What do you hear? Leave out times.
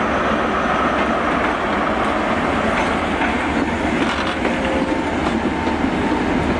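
A GWR High Speed Train with Class 43 diesel power car 43004 passing, its engine running and its wheels rumbling over the rails.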